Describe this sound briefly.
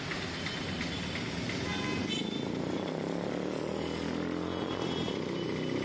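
Sports car engines running and revving, their pitch rising and falling.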